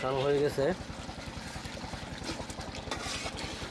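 A steady low throbbing drone, with a sharp metal clink about three seconds in from a ladle striking the aluminium pot of boiling curry.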